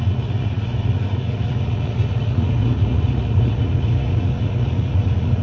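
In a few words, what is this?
microwave oven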